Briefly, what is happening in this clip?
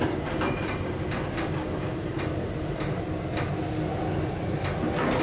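1975 KONE inclined traction elevator cab travelling along its sloping shaft, with a steady rumble and scattered clicks and knocks.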